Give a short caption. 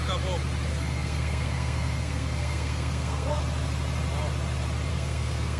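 A steady, loud low drone from an idling engine or similar motor, unchanging throughout, with faint voices in the background.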